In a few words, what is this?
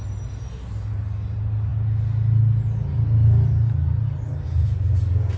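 rumble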